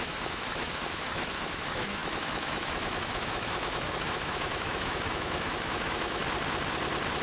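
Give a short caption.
Dense, rapid rattling crackle, slowly building in loudness.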